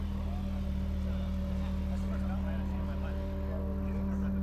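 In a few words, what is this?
engine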